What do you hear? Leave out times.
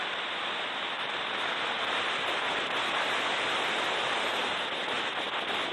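Steady, muffled rushing noise inside a BMW E36 M3 race car on track: engine, wind and road noise blended into an even hiss with only a faint engine note.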